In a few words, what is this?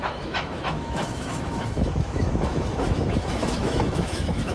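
train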